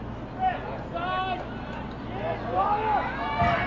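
Shouts and calls from people at a lacrosse game: short calls in the first half, then several voices calling over one another in the second half, over a steady low hum.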